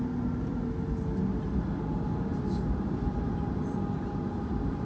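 Steady low cabin rumble of a Boeing 737 MAX 8 taxiing, from its CFM LEAP-1B engines and rolling gear, with faint steady tones on top.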